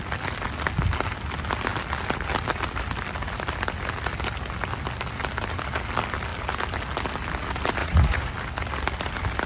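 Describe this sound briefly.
Steady rain falling on a wet street, a dense patter of drops.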